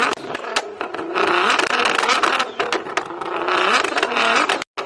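Nissan GT-R's twin-turbo V6 revved in short bursts about every two seconds, each rising and falling in pitch, with sharp pops and crackles from the exhaust.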